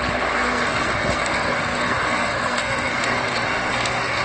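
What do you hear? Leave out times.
Farm tractor's diesel engine running steadily as it pulls a stalk-chopping disc implement across sunflower stubble, growing louder as it approaches.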